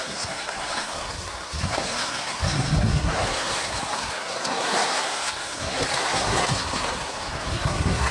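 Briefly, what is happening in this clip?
Water sloshing and splashing as young elephants roll and wrestle in a muddy waterhole.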